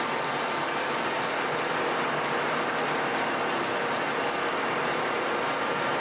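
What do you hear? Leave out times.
Metal lathe running steadily while a boring bar cuts the inside of a pipe.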